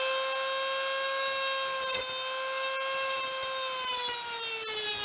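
Small corded power tool with an abrasive cut-off wheel cutting through a steel threaded rod, throwing sparks: a loud, steady, high-pitched whine whose pitch drops a little about four seconds in.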